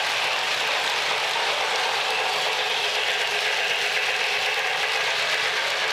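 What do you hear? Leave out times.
O-gauge three-rail model trains running on Lionel Fastrack: a steady rolling clatter of metal wheels on the plastic-based track mixed with the whir of the locomotives' motor gears, with no change in level.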